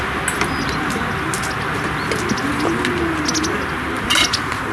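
Light clicks and knocks of camp cookware being picked up and set down on a small table, the loudest a sharp knock about four seconds in, over steady outdoor hiss. A low wavering call is heard about two and a half seconds in.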